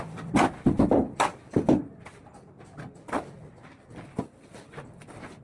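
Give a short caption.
A hand float scraping and smoothing fresh cement plaster on a concrete window ledge.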